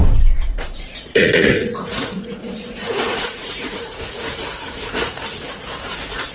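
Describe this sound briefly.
Two loud clunks of steel kitchen vessels being handled or set down.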